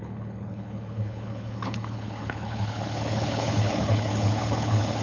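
A 1961 Rover P4 100's straight-six engine idling steadily, its idle speed raised by the first stage of the cold-start (choke) control. A couple of light clicks come about one and a half seconds in, and the engine gets louder from about halfway through.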